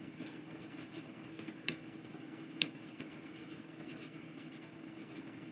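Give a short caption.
Medium steel nib of a Platinum Balance fountain pen writing cursive on lined notebook paper: a faint scratching with a good amount of feedback, like a graphite pencil.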